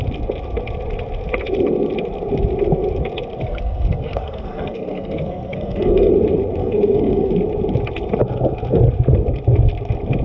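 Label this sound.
water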